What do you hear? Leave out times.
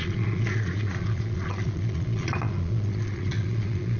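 Serving spoon digging into a tortilla-chip, cheese and rice casserole in a pan and lifting a portion onto a plate: soft squishing and scraping with a few light clicks of the spoon against the pan.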